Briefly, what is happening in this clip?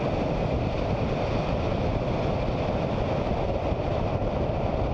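Steady rush of wind on a wingtip-mounted camera, mixed with the Siemens-Halske Sh 14A seven-cylinder radial engine and propeller of a VL Viima II biplane, as the plane comes in low and runs out on a grass strip.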